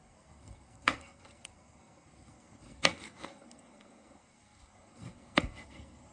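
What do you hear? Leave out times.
Kitchen knife slicing carbonade (cured pork loin) into thin strips on a cutting board.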